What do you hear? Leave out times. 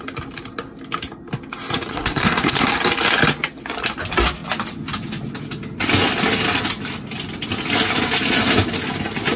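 Kitchen handling noises: a plastic package rustling and crinkling, at times continuously. Later it goes quieter, with a few sharp clicks and knocks.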